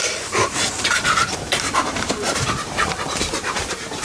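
Handheld camera handling noise: irregular rustling and light knocks, with soft footsteps on carpet as it is carried along.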